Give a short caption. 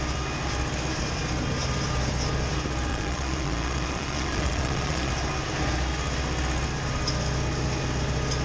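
Ursus tractor's diesel engine running steadily under load while pulling a seedbed cultivator, heard from inside the cab.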